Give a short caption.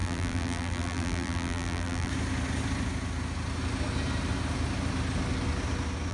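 Truck-mounted crane's diesel engine running at a steady low hum while the crane lowers its load.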